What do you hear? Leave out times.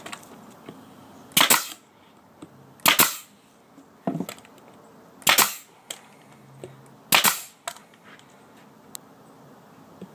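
Pneumatic brad nailer driving brads into MDF.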